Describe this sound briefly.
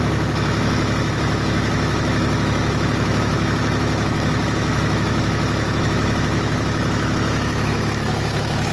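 Farmtrac tractor's diesel engine running at a steady, held speed, driving a tractor generator.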